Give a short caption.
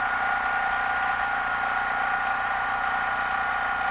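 A steady, unchanging machine hum with two constant high-pitched tones running through it.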